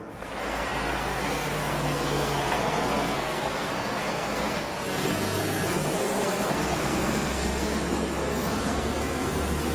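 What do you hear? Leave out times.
Vehicle engines and traffic, with a steady low engine hum, changing abruptly several times.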